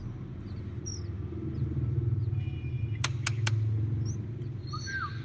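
Oriental magpie-robin nestlings giving a few faint, thin begging cheeps, one louder gliding call about five seconds in, over a steady low hum. A few sharp clicks about three seconds in and a quick run of clicks near the end.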